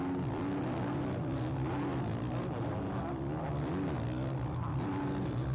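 Motocross bikes racing: several dirt-bike engines revving, their pitch rising and falling over and over as they accelerate and shift.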